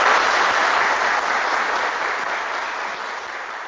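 Audience applauding, the clapping fading away steadily.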